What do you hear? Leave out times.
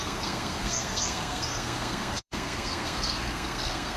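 Small birds chirping repeatedly over a steady background hiss.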